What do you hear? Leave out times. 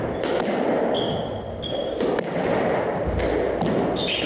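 Squash rally.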